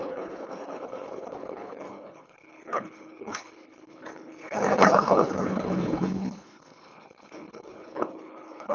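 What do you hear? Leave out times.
Toro Power Clear e21 60-volt cordless snow blower running, its electric motor and steel auger humming steadily. Repeated louder surges of rushing, scraping noise come as the auger bites into snow and throws it.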